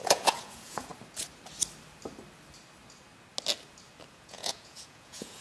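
A series of short, irregular scrapes and clicks from a table knife scooping nata (cream) out of a plastic tub and spreading it on a crisp waffle.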